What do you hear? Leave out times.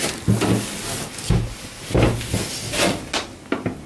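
Large cardboard box being handled and turned over on a table: scraping and rustling of cardboard with several knocks.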